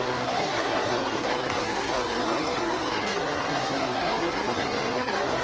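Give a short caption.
A field of dirt late model race cars running laps, their 602 crate V8 engines making a loud, steady din without a break.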